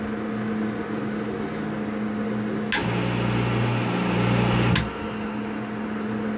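Rocker switch clicking twice, then a small peripheral water pump's electric motor switching on with a click about three seconds in, humming for about two seconds and cutting off with a click: a quick test run through the control box's power switch. A fainter steady hum sits underneath throughout.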